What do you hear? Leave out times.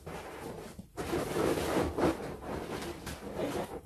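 Latex balloons being handled and fitted into a balloon garland on a metal hoop, rubbing against one another in uneven bursts.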